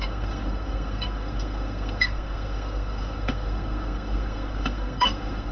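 Metronome set to 60 beats per minute, ticking once a second. The ticks get much louder near the end, with a few softer clicks in between.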